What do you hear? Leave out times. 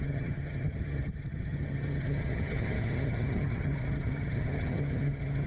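Suzuki GSF600 Bandit's inline-four engine running under way, its pitch drifting gently up and down with the throttle, under steady wind noise on the microphone.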